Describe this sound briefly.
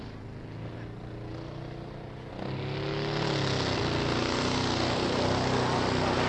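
A modified pulling tractor's engine runs hard under full load.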